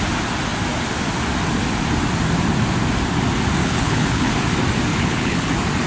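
Ocean surf breaking and washing up the shore, a steady rushing noise.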